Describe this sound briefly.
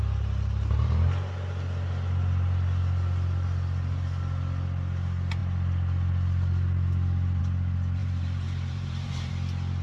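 Vermeer mini skid steer engine running steadily under load, with some clatter.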